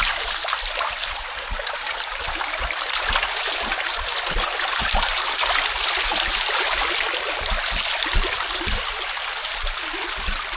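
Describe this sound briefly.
Footsteps and rustling of a person walking a dirt path through brush.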